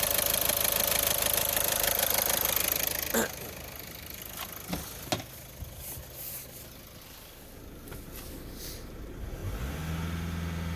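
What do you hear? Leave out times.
VW Golf 6's 1.6 TDI four-cylinder common-rail diesel (CAY) idling steadily.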